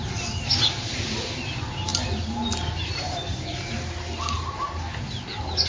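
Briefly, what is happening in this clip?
Small birds chirping on and off over a low steady hum, with a few light clicks as a spoon scrapes and taps inside a boiled balut duck egg's shell.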